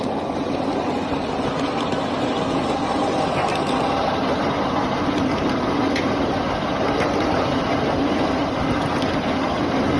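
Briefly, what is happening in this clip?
Ride-on miniature railway train rolling along its track, heard from one of its riding cars: a steady rumble and hum with scattered sharp clicks.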